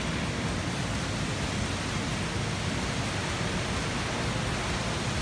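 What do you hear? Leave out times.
Steady roar of fast-flowing white water from a waterfall and its river, even and unbroken.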